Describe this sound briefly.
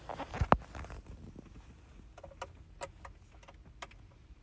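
Car keys jangling and clicking at the ignition: a series of small clicks and rustles.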